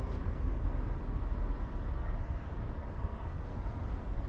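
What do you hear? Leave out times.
Steady low rumble of outdoor background noise.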